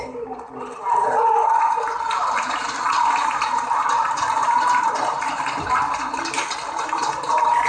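Arena crowd noise as a badminton rally ends: a loud surge about a second in, then a steady din of cheering and chatter.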